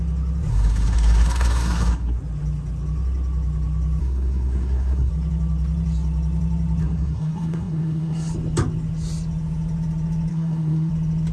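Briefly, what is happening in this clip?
1975 AM General DJ5-D postal Jeep engine running under load while reversing uphill.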